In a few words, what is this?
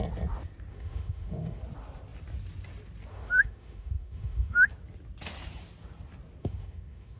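wild boar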